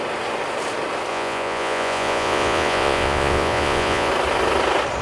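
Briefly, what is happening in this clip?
Truck engine running to drive the hydraulics of a Palfinger truck-mounted loader crane as its boom is worked, a steady mechanical hum.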